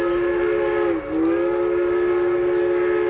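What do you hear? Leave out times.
Train horn sounding a chord of several tones.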